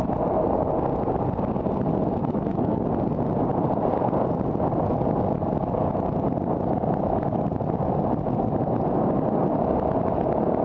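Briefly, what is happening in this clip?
Steady road and engine noise of a car being driven, with a faint hum that drifts slightly in pitch.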